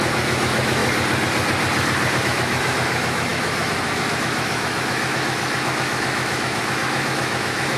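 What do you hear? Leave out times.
2007 Yamaha Royal Star Midnight Venture's V4 engine, fitted with an aftermarket exhaust, idling steadily.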